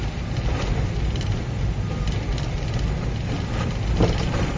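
Steady in-cabin engine and road noise of a truck-based camper driving on a wet road: a low rumble under the hiss of tyres on water, with scattered light crackles. A windscreen wiper sweeps once about four seconds in.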